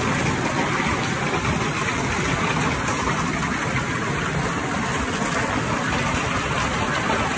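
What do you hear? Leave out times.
Steady rain falling, an even hiss with no break.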